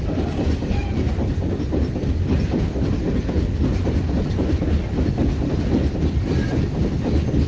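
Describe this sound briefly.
Long freight train of open hopper wagons rolling past at a steady speed: a continuous deep rumble with the clickety-clack of wheels over the rails.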